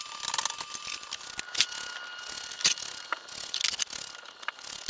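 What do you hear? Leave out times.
Sawn pine boards knocking and clattering as they are lifted off a stack and handled: a steady run of short wooden clicks and knocks.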